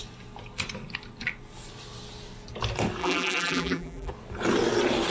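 Die-cast toy cars and a small plastic trailer being handled and set down: a few light clicks and taps, with two short stretches of rustling rubbing.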